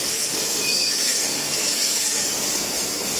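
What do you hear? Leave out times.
Steady industrial workshop background noise: a constant high hiss.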